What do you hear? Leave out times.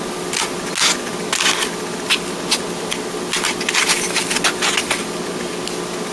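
Handling noise: scattered light clicks and rustles, with a few sharper clicks, over a steady faint hum.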